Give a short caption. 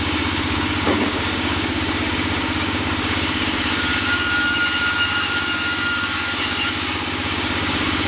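Vertical band sawmill running steadily while ripping a timber beam lengthwise.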